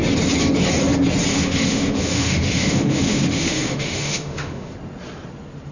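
Hand-sanding the primer-coated rim of a spoked wagon wheel, sandpaper rubbing in quick back-and-forth strokes about two a second. The sanding stops about four seconds in.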